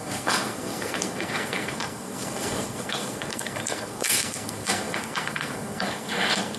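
Irregular light metal clicks and clinks of steel clamping hardware (T-nuts, washers and nuts on threaded-rod studs) being set in the mill table's T-slots, with one sharper clink about three and a half seconds in.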